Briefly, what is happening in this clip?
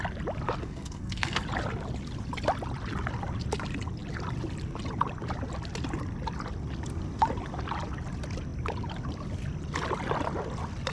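Water lapping and splashing around an inflatable kayak, with small irregular knocks and ticks over a steady low hum.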